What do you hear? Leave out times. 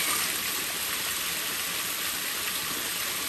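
Shallow river water running steadily, with trickling and light splashing as a person scoops water up in cupped hands to wash her face and body.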